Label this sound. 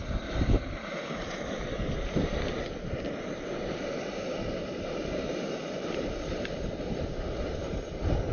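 roar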